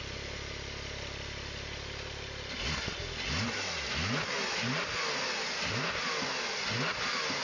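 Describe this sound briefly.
Porsche 911 Turbo S (992) twin-turbo 3.7-litre flat-six firing up and idling steadily, heard at the tailpipes.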